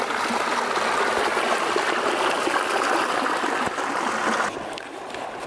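Creek water running over mossy rocks into a small pool, a steady close trickle and splash. About four and a half seconds in it cuts off abruptly and gives way to a fainter water sound.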